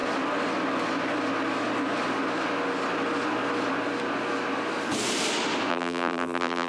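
Powder coating booth in operation: a steady loud drone of fans and rushing air, with a brief sharp hiss of air about five seconds in.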